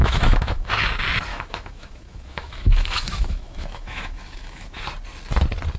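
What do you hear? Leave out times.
Scissors snipping paper and sheets of paper rustling as drawn paper cut-outs are cut out and handled.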